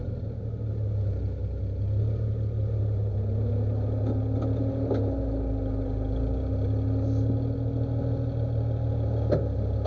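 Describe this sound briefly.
Engine of a single-seat rock crawler buggy, a GM Ecotec four-cylinder, running steadily at low revs as it crawls, with a few sharp knocks.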